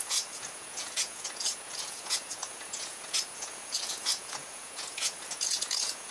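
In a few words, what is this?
sandpaper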